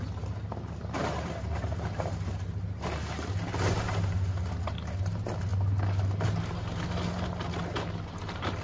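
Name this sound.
pickup truck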